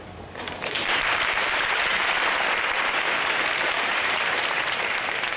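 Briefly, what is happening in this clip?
Audience applauding.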